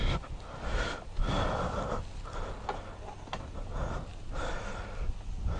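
Yamaha Serow 250's single-cylinder engine idling with its exhaust pipe broken off at the base: a low steady rumble under loose, uneven puffs from the open exhaust. Two sharp clicks come a little after two and a half and three and a half seconds in.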